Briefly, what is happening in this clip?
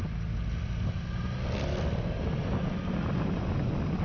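Motorcycle engine running at road speed, with wind rushing over the camera and a deep steady drone.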